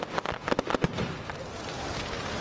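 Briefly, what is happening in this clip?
Fireworks display.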